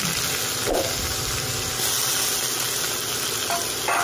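Chayote squash strips, onion and scrambled egg sizzling in a wok while a spatula stirs them, with a sharp knock about a second in and a smaller one near the end.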